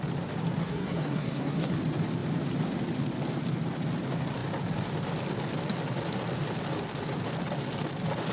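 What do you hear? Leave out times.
Heavy rain drumming steadily on the car's roof and windshield, heard from inside the cabin, over a low steady hum of road noise.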